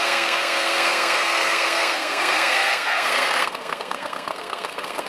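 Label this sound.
drag car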